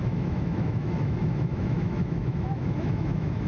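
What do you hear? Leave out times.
Steady low rumble of engine and airflow noise inside the cabin of a Boeing 777-200 on final approach, with flaps extended.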